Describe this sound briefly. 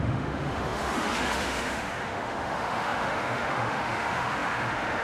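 Trams and cars passing on a city street.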